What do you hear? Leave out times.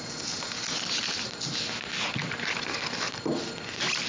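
Classroom room noise: scattered rustling and small clicks and knocks.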